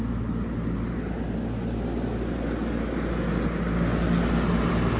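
Two freshly installed three-phase condenser fan motors on a Carrier rooftop package unit starting up and running, the fans moving air with a steady rush over a low hum that grows slightly louder over the first few seconds as they come up to speed. The compressor is switched off, so only the fans are running.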